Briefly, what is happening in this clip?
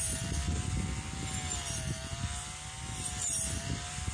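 Brush cutter engine running steadily.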